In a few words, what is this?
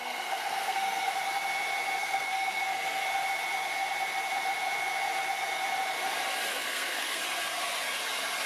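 hair dryer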